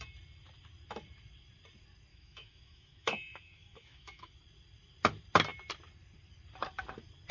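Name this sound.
hammer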